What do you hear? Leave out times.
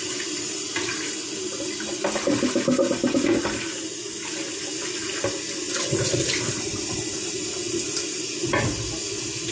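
Kitchen tap running into a plastic bowl in the sink, water splashing steadily, with a few sharp knocks along the way.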